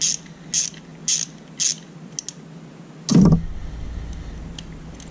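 Ratcheting 5/16 wrench clicking in short bursts, about two strokes a second, as it backs a nut off an outboard reed valve's reed stop. The strokes stop about two seconds in, and a single loud clunk follows about halfway through.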